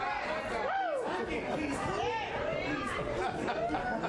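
Speech only: a man preaching loudly into a hand-held microphone in a large hall, with other voices in the room.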